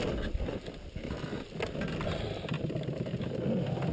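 Snowmobile engine running unevenly at low speed while the sled lies on its side after rolling over, with a few knocks through it.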